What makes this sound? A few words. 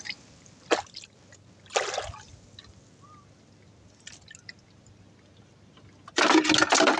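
water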